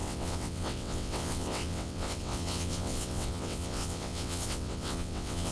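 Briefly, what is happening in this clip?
Wood fire crackling, with frequent sharp pops over a steady low rumble.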